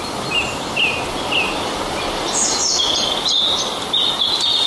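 Forest ambience: small birds chirping over a soft steady hiss. A few single chirps come in the first second and a half, then a quicker run of higher notes from about halfway.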